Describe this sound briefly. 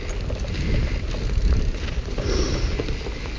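Mountain bike rolling over rock and dirt trail, with a steady low rumble of wind on the microphone and tyre noise, and a few sharp clicks and rattles from the bike over bumps.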